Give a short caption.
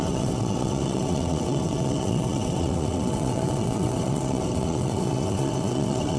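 Embraer ERJ-145's rear-mounted Rolls-Royce AE 3007 turbofans at takeoff thrust just after liftoff, heard from inside the cabin: a loud, steady buzzing drone with several steady tones over a low rumble.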